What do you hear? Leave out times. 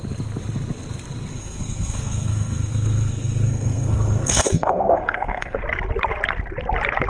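Sound from a camera underwater: muffled rushing water with bubbling and scattered knocks.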